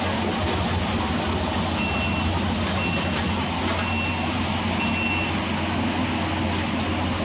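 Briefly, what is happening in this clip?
Skid steer engine running steadily under load, driving a brush mower on its front.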